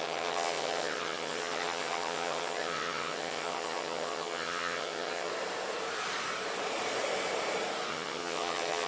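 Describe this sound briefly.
Hair dryer fitted with a diffuser blowing steadily on curly hair, its level swelling and dipping slightly as it is moved around the head.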